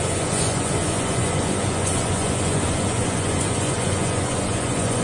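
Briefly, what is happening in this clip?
Steady background hiss with a low hum, unchanging throughout, and no distinct sounds from the surgery.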